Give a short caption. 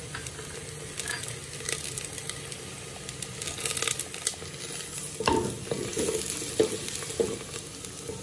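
Chopped onions and freshly added garlic sizzling in hot oil in a clay cooking pot (handi), with a wooden spoon stirring and now and then knocking and scraping against the pot.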